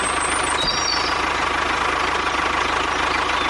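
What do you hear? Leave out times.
Remote-controlled model tractor running steadily as it pulls a loaded-looking trolley over sand: an even engine-like drone with a held tone and no change in speed, with a few short high chirps scattered through.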